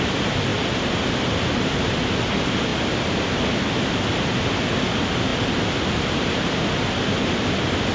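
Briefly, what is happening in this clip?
Tiered waterfall cascading over rock ledges into shallow pools: a steady, even rush of falling water.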